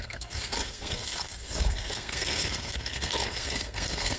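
Paper takeout bag rustling and crinkling as it is handled, in irregular crackles.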